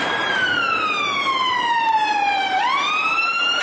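Police siren in a slow wail: a single tone that falls steadily for about two and a half seconds, then sweeps back up quickly and keeps climbing, over a steady hiss.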